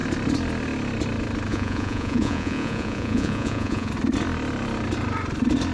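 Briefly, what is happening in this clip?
Yamaha YZ250 two-stroke dirt bike engine running at low revs as the bike rolls down a rough dirt trail, with scattered short knocks and rattles over bumps.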